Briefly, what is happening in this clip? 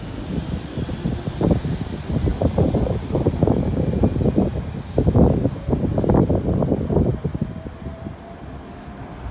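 Sydney Trains K set double-deck electric train pulling out past the platform.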